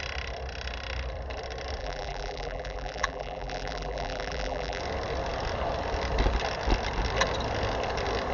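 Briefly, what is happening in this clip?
Riding noise of a fixed-gear bicycle on asphalt, heard from a handlebar-mounted action camera.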